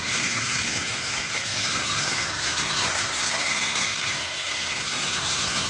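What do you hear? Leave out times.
Battery-powered Tomy motorised toy engine (Lady) running on plastic track, its small electric motor and gears whirring under the rattle of its wheels and the trucks it pulls.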